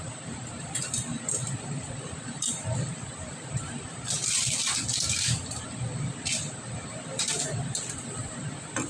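Metal tongs moving potato and carrot chunks and onion pieces about on a foil-lined baking tray: short scattered rustles and clicks of foil and tongs, the longest and loudest cluster about halfway through.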